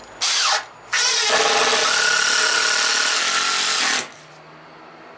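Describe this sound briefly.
Cordless drill working into a timber sleeper: a short burst.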